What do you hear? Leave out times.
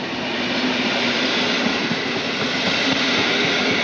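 Passenger coaches of a PKP Intercity train rolling past at speed.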